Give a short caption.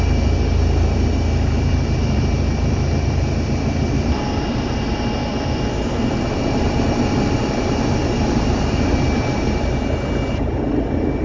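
Helicopter turbine engine and rotor noise heard from inside the cabin: a steady drone with high steady whines over it, its tone shifting slightly a few times.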